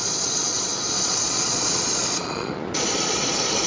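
Handheld laser welder welding a thin metal plate: a steady hiss that breaks off for about half a second past the halfway point, then starts again.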